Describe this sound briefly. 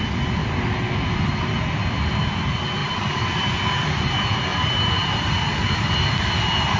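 Airbus A330-300 airliner's twin turbofan engines running as the jet moves slowly along the runway.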